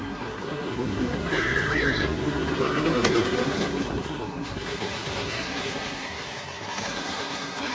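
Steel roller coaster train running along the track overhead, its wheels rumbling on the steel rails, swelling to a peak about two and a half seconds in and then fading to a steadier rumble.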